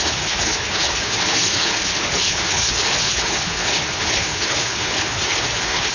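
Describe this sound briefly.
Single-disc rotary scrubbing machine running over wet brick pavers, scrubbing lichen off the stones.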